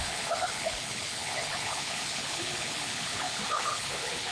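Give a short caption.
Waterfall pouring down a rock face: a steady, even rush and hiss of falling water.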